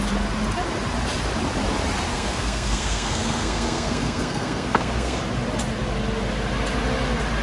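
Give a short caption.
City road traffic.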